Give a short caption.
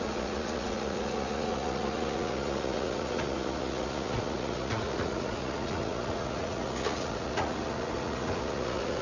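Electric posho mill running steadily as it grinds maize into flour, with a constant motor hum under a loud, even grinding noise.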